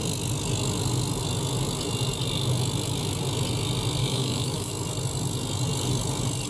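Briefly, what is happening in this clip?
Small household ultrasonic cleaner running with water in its stainless tank, a steady buzz with a hiss over it.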